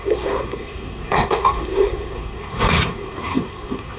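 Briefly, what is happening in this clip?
Kitchen scissors snipping into a raw perch.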